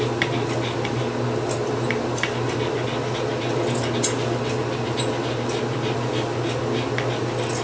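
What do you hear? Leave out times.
Grooming scissors snipping through a dog's long coat.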